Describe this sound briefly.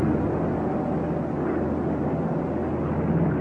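A steady rumble with a low hum.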